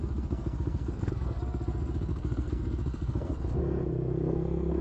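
Suzuki LTR 450 quad's single-cylinder four-stroke engine running with a rapid, even pulsing beat, which about three and a half seconds in turns into a steadier, stronger hum.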